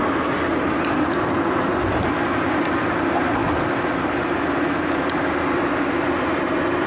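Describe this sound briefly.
Steady road and engine noise of a moving car, heard inside the cabin.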